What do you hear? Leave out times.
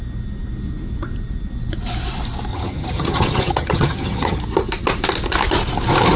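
Cardboard packaging being pulled and torn open.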